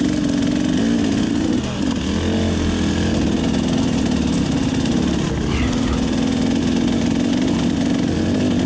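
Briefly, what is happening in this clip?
Dirt bike engine, a KTM 300 two-stroke, running at low to moderate revs on a slow trail ride. The throttle is worked on and off, so the pitch keeps wavering.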